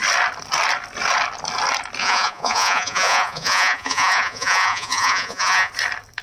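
Peanuts rattling against a frying pan as they are stirred round while roasting, in regular strokes about twice a second; the stirring stops near the end.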